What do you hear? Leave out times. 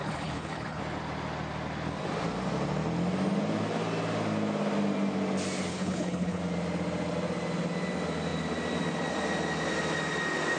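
Chiltern Railways diesel multiple unit idling at the platform with a steady engine drone and a couple of short air hisses.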